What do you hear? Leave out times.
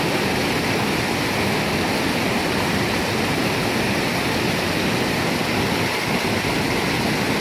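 Floodwater pouring over a stepped concrete dam spillway and churning in the channel below: a steady, loud rush of falling water.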